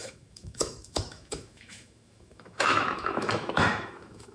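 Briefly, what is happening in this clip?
Glossy slime being squeezed and stretched by hand, giving sticky clicks, pops and crackles in irregular clusters.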